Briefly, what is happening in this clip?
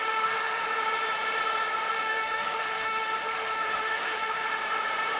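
A steady, unwavering tone with overtones held over the noise of a stadium crowd.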